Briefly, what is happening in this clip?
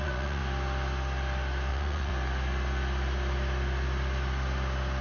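Engine of a mobile boat travel lift running steadily as the lift carries a sailboat in its slings, with a low even hum that swells a little now and then and a higher whine that comes and goes.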